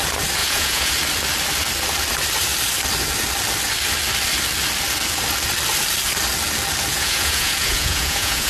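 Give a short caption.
Whistling fireworks: a run of whistles falling in pitch, with crackles.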